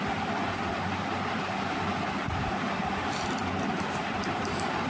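Steady background hum or rush with no pitch changes, broken by one soft thump about two and a half seconds in and a few faint light clicks near the end.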